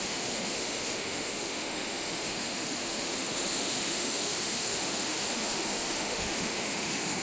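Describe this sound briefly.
Steady rushing of a stream of water flowing over rocks.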